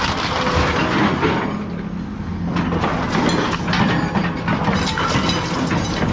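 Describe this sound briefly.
Scrap metal crunching and clattering as it is pulled off a trailer, over the steady drone of a running engine.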